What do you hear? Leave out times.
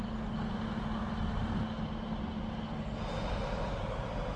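Class 153 diesel multiple unit's Cummins engine running as the single-car train rolls slowly past along the platform, with a steady low rumble and a faint high squeal from the wheels.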